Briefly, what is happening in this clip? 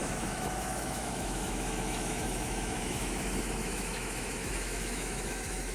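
Hattat 398 tractor's diesel engine running steadily under load as it pulls a mounted plough through dry fallow ground.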